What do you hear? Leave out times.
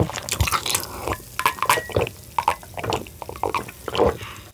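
Close-miked eating of fried soft-shell crab: the crisp batter and soft shell crunch and crackle in quick, irregular bites, with wet chewing between them.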